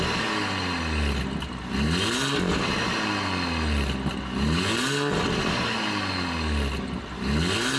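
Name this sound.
car exhaust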